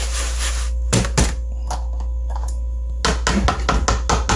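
Fish chunks shaken in dry breading mix inside a plastic tub, a rough rattling hiss that stops about half a second in. Then a loud thunk on the counter, followed by a run of about ten quick taps and knocks.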